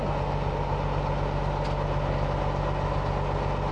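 A boat's engine idling, a steady low hum that doesn't change.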